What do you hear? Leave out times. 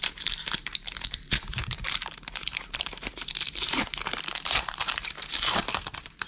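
Foil wrapper of a Marvel Annual trading-card booster pack being torn open and crinkled by hand. A few light clicks of cards being handled come first.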